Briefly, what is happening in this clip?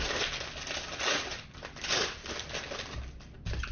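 Cellophane-wrapped trading card packs (Panini Prizm cello packs) being torn open and crinkled by hand, in irregular rustling bursts, with occasional dull knocks.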